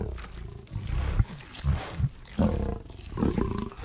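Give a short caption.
Growls and grunts of a caveman and a dinosaur tearing into raw meat, with wet ripping and chewing sounds in irregular surges.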